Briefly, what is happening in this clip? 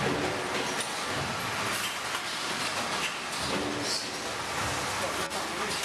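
Packaging machinery running on a factory floor: a steady mechanical din with many rapid clicks and clatters, with people's voices mixed in.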